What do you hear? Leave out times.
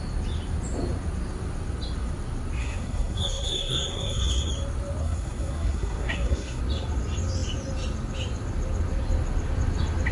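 Yard ambience: scattered bird chirps.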